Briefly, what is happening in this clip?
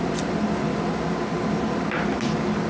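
Small handling clicks as a SIM ejector pin releases the metal SIM card tray of a Samsung Galaxy S7 and the tray is worked out.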